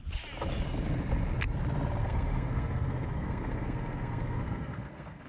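A small boat engine, most likely an outboard motor, running steadily, with a sharp click about one and a half seconds in. The engine sound fades out near the end.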